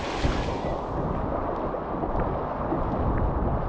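Wind buffeting the microphone in typhoon weather: a loud, gusty low rumble, with a hiss over the top that fades out during the first second or so.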